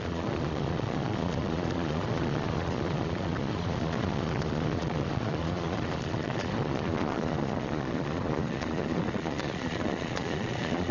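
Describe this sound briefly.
Steady wind rushing over the microphone of a camera moving along a road, mixed with road rumble. A few brief knocks or rattles come through.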